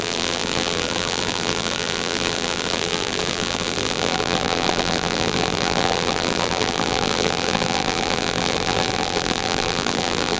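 Steady rushing hiss of air in a robotic paint booth, from the booth's airflow and the robots' spray guns applying clear coat, with a faint steady whine under it. The top of the hiss drops a little about three and a half seconds in.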